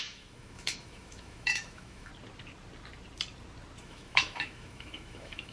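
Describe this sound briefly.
Crab-leg shells cracked and picked apart by hand, close to the microphone.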